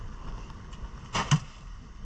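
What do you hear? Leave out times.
Steady low rumble of wind and sea around a small fishing boat.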